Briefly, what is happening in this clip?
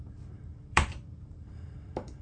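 Typing on a computer keyboard: a few separate clicks.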